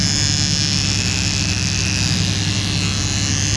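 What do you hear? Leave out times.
Small cordless pet paw trimmer buzzing steadily as it clips the fur between a dog's paw pads.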